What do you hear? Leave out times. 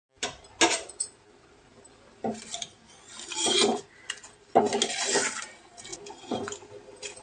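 Metal utensils, a wire spider strainer among them, scraping and clinking against a steel pot in a series of short bursts as cut potato sticks are stirred and scooped through water.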